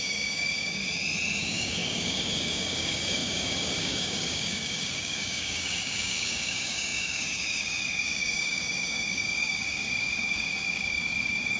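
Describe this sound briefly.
Dassault Rafale fighter's twin Snecma M88 turbofans running on the ground.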